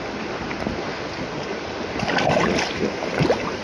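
Footsteps wading through a shallow river, water sloshing and splashing over a steady wash of running water, with the loudest splash a little past halfway through.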